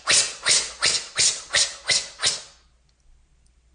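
A rapid run of short, sharp, breathy 'tsh' sounds from the mouth, about three a second, fading and stopping about three seconds in.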